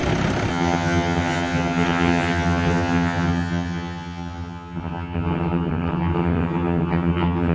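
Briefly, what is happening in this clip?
Mahindra 575 DI tractor's four-cylinder diesel engine running steadily.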